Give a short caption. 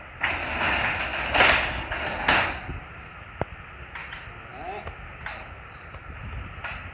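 Garage door opener running as the sectional garage door rolls up, with a steady motor tone.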